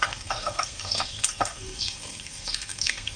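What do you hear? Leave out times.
Small metal spoon tapping and scraping against the nonstick cups of an electric egg-ball pan while quail eggs are turned, making irregular light clicks.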